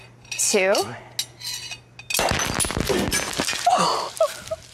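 Champagne sabering attempt: a blade strikes the neck of a champagne bottle about halfway through, setting off about a second of clattering, clinking clicks as champagne sprays out. The attempt fails; the bottle does not open the usual way.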